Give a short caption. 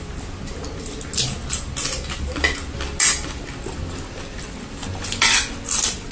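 Metal spoons clinking and scraping on a ceramic plate while two people eat from it, in scattered sharp clicks with short pauses between.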